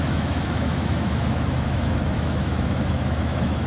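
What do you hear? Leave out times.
Terex RH170 hydraulic front shovel running under load: a steady, loud diesel engine drone with its hydraulics working as the bucket swings and digs.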